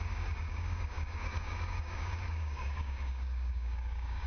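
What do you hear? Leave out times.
Onboard sound of a go-kart at racing speed: a heavy low rumble of wind buffeting the camera microphone, with a faint whine from the kart that rises and falls in pitch with speed through the corners.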